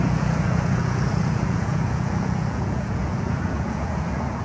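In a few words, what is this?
vehicle engine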